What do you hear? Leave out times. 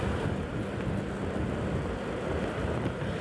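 Motorcycle engine running steadily at low road speed, heard through a low hum under a constant rumble of road and wind noise on the camera.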